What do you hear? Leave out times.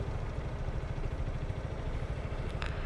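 Zontes 350E scooter's single-cylinder engine idling steadily at a standstill.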